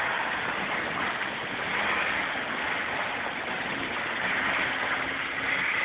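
Water rushing and splashing as an off-road 4x4 wades through a shallow creek. The vehicle's engine is faintly audible under the water noise as a low steady note past the middle.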